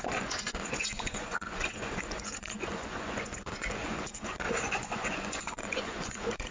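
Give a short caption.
A person eating fish head curry by hand: wet chewing, biting and mouth clicks as fish and curry are picked apart with the fingers and eaten, in many small irregular clicks over a steady high hiss.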